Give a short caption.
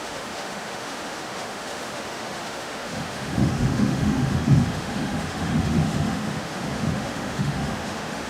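Heavy rain pouring steadily onto foliage and ground.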